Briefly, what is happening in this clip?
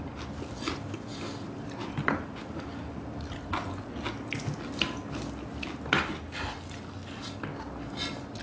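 Spoons and chopsticks clinking and scraping against a pan and bowls as bibimbap is scooped and eaten, with sips of cold soup. A steady low hum runs underneath.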